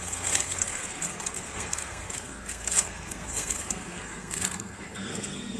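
Matchsticks burning with a faint crackle, with a few sharp little pops scattered through, the loudest about three seconds in.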